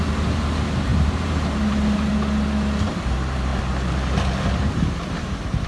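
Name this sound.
diesel engine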